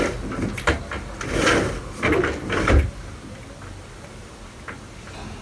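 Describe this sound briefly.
Handling noise: rustling with light knocks and clicks in a few short bursts as a plastic gift bag is picked up and handled.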